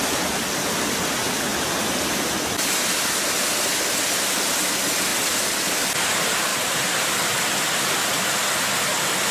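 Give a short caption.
A small waterfall sheeting down a rock face, a steady loud rush of water.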